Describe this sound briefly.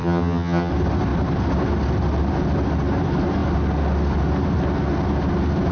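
Diesel engine of a narrow-gauge forest-railway locomotive running steadily, heard from inside its cab.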